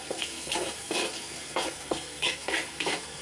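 Metal spatula scraping and tossing chili paste around a wok in quick, uneven strokes, a few a second, over a faint sizzle: the paste is being stir-fried in oil until fragrant.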